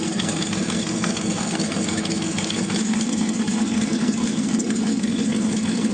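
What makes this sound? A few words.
car engine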